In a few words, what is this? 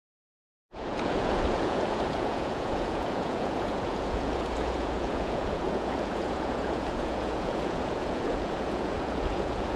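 river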